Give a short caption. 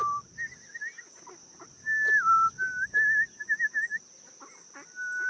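A person whistles a string of held notes and short warbling trills, calling to a male northern cardinal.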